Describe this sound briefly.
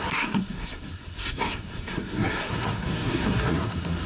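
Handling noise from a baitcasting rod and reel in a kayak: scattered sharp clicks and knocks over a steady low rumble.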